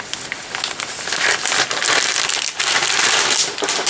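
Dry crinkling and rustling in irregular bursts as a golden pheasant skin is handled to pick out a feather.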